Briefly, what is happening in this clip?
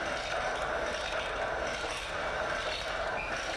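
Leather staking machine running steadily, a mechanical noise as its arm pulls a goatskin between two rollers on top and three blades underneath to soften the leather.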